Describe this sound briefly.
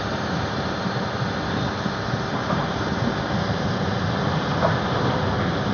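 Heavy diesel earthmoving machinery running steadily with a constant hiss, as a Volvo articulated dump truck raises its body to tip its load.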